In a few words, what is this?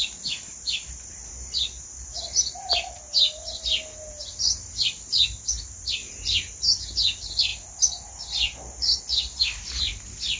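bird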